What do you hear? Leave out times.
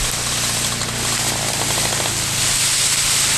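Side-by-side utility vehicle's engine running steadily while it pulls a felled log by a strap.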